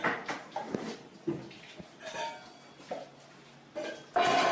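Metal pots and stainless-steel cups clinking and clattering as they are handled in a kitchen, with a brief, louder burst of noise about four and a half seconds in.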